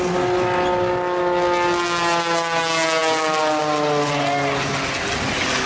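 Propeller engine of an aerobatic biplane passing by, its drone sliding steadily down in pitch as it goes past, over gusty wind noise.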